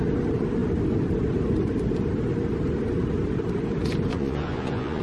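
Wind buffeting the microphone: a steady low rumble, with a few faint clicks about four seconds in.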